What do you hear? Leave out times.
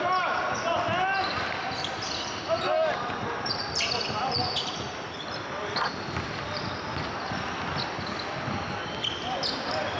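A basketball bouncing and dribbling on a hardwood gym floor during a game, in a short sharp beat of knocks.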